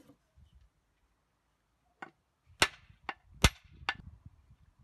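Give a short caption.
Sharp metallic knocks of hand tools being struck: a few scattered taps.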